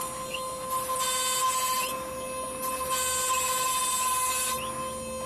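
CNC router spindle running with a steady high whine while its end mill cuts a jali pattern through MDF; a hissing cutting noise comes and goes several times as the bit travels along the pattern.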